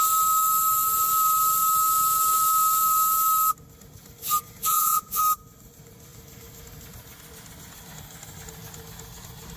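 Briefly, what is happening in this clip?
Steam whistle on a vertical steam boiler, blown by pulling its chain.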